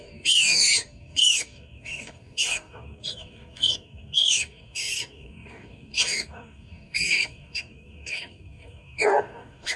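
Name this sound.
skunk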